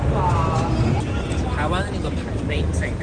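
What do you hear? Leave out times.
Busy city street ambience: a steady low traffic rumble with brief snatches of passers-by talking.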